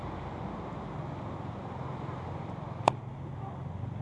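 Steady wash of small surf breaking on a sandy beach, with one sharp click about three seconds in.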